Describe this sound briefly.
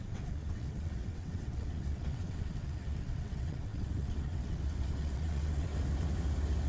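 Ford Tri-Motor's radial engines running at taxi power, heard from inside the cabin beside the right-hand engine.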